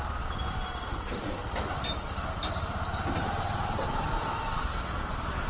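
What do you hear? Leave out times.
Motorcycle engine running at low speed while the bike rides along, with a steady low rumble at the rider's position.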